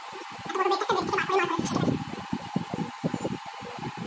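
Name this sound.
room noise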